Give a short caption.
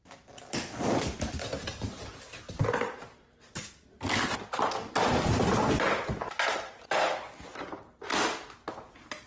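Handling noise as a cordless chainsaw is unpacked and put together: plastic packaging crinkling and tearing, and hard plastic parts knocking and clicking, in irregular bursts with short pauses.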